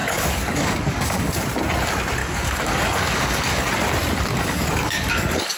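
Excavator demolition grapple tearing apart a brick building: rubble and wood crashing and crackling, with many sharp cracks over a steady low rumble. It cuts off suddenly near the end.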